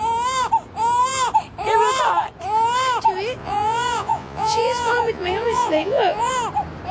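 Newborn baby crying in short, rising-and-falling wails, about two a second, on and on without a break.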